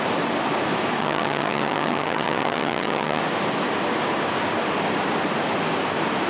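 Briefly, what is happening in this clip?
Blast furnace cast house during tapping: a loud, steady rushing noise as hot metal and flame jet from the tap hole.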